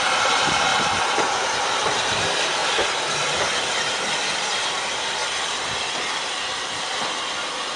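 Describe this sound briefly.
LSWR M7 class 0-4-4 tank locomotive hissing steam as it runs slowly past, with a few knocks from its wheels on the track. It is loudest as it goes by and fades a little as it draws away.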